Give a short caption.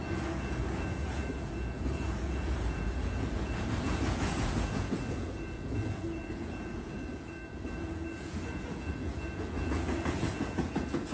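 Freight train of enclosed autorack cars rolling past at close range: a steady rumble and clatter of steel wheels on the rails that swells louder several times as trucks go by. A grade-crossing warning bell rings steadily over it.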